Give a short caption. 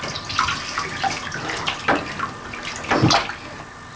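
Bathwater splashing and sloshing in a bathtub as a baby is washed by hand.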